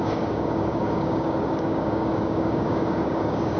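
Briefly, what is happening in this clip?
Class 37 diesel locomotive's English Electric V12 engine idling with a steady hum and a held tone.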